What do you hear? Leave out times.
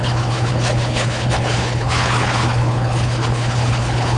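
Hands scrubbing shampoo lather through long wet hair, a soft wet squishing and rubbing with small irregular clicks, over a steady low hum.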